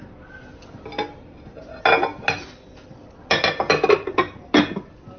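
Spoon clinking and scraping against a glass bowl while yogurt-marinated chicken pieces are stirred: a couple of knocks about two seconds in, then a quick run of clinks from about three and a half to five seconds.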